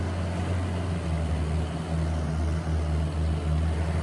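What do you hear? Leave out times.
Diesel tractor engine running steadily at an even pitch.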